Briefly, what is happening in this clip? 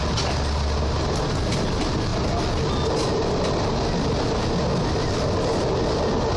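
SWEG NE81 railcar running along the track, heard from the driving cab of its control car: a steady rumble of wheels on rail with a constant drone.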